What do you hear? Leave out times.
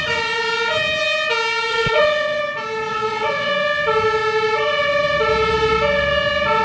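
German two-tone fire engine sirens sounding on an emergency run, the high and low notes alternating steadily.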